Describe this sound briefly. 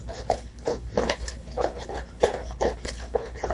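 Dog gnawing on a dried beef cheek roll.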